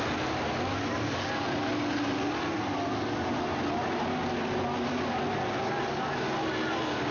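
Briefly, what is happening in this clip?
Dirt-track modified race cars running around the oval, their engines revving.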